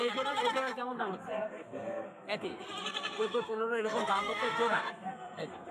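Young goats bleating: three long, wavering bleats, one at the start, one about two and a half seconds in, and one about four seconds in.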